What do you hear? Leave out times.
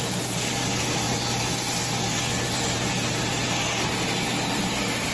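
Upholstery extraction machine running, its vacuum motor giving a steady hum and loud suction hiss as the hand tool draws cleaning water out of the chair's fabric.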